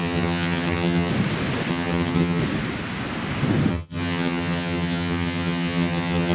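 Strong wind buffeting the camera's microphone: a loud, steady rushing noise with no voices, which cuts out for an instant a little past halfway through.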